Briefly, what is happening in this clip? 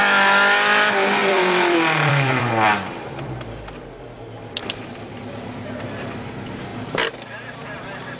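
Competition car's engine heard from inside the car, revving hard and changing gear over and over.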